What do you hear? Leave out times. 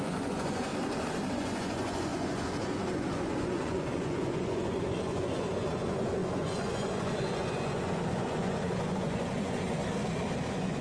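Open-sided passenger cars and a caboose rolling past on the rails, a steady rumble and rattle of wheels on track.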